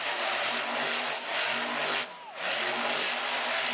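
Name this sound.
monster truck engine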